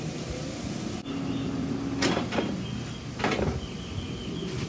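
Air fryer basket drawer being worked in its housing, the drawer that presses the fryer's replacement safety microswitch: two sharp clunks about a second apart, over a steady low hum.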